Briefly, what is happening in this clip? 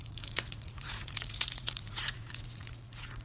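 Slime being squeezed, stretched and torn apart by hand, making sticky crackling and tearing sounds. The crackle comes in dense runs.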